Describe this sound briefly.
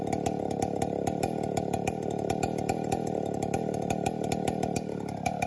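Chainsaw on a Granberg Alaskan chainsaw mill running continuously at high revs.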